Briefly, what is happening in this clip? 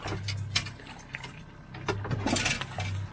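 50 hp outboard motor running steadily at trolling speed, under sharp clicks and rattles of fishing tackle and splashing from a hooked brook trout thrashing at the surface close behind the boat.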